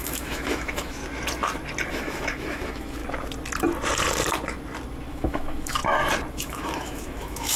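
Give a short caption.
A person chewing food, with several loud slurps of cold buckwheat noodles (mul-naengmyeon) and broth.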